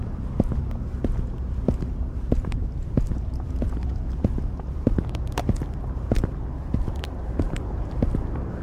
Skov, Tårngade, Struer, Denmark - Dry leaves on Tårngade, Struer (left side of street) 1 of 2
Start: Søndergade/Tårngade
End: Tårngade/Ringgade